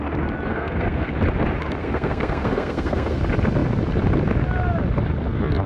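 Storm surf breaking and churning in whitewater at water level, with heavy wind buffeting the microphone.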